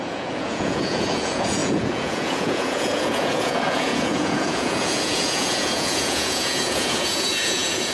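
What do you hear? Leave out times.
Freight cars (tank cars, a boxcar and covered hoppers) rolling steadily through a grade crossing: wheels rumbling and clicking over the rails, with high-pitched squealing at times.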